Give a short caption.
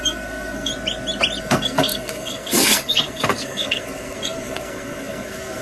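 Newly hatched chicks peeping.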